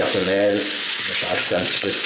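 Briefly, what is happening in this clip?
Smoked pork (boucané) and sliced red onion sizzling steadily as they fry in a stainless steel pot, stirred now and then with a wooden spatula.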